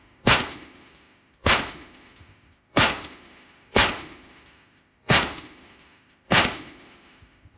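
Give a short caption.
Windham Weaponry 20-inch government rifle, an M16A4-pattern AR-15 in 5.56 mm, fired semi-automatically in steady slow fire.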